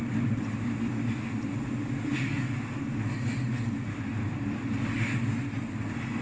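Electric train running, heard from inside the front car: a steady low rumble of wheels on rails and the running gear, with short higher-pitched noises about two and five seconds in.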